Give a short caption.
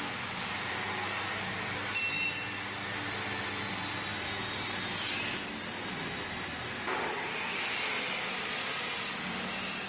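Handheld electric grinder working over a sheet-steel panel, with arc welding going on alongside: a steady, harsh grinding noise.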